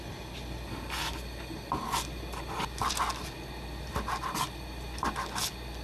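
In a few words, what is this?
kitchen knife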